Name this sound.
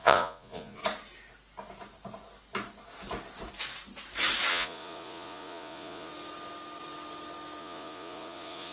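clamps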